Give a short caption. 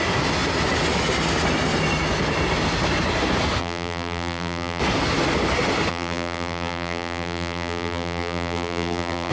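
Long container freight train of flat wagons running past at speed.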